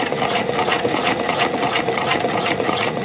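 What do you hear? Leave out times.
White all-metal domestic mechanical sewing machine stitching through two layers of vinyl.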